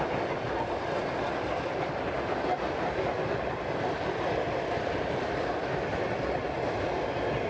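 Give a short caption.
ЭД4М electric multiple unit sounds its horn in about four short blasts.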